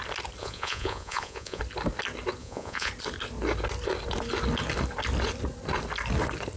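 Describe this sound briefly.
Close-miked chewing and wet mouth smacking of a person eating mutton curry and rice, a dense run of irregular small clicks and smacks, with the squish of fingers mixing curry into rice on a steel plate.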